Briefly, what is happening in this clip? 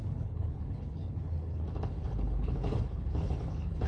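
Cabin noise of a city bus on the move.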